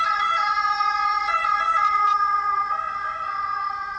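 Ambulance siren sounding as the ambulance drives past on an emergency call. Its tones hold steady, then sag slightly in pitch in the second half as it moves away.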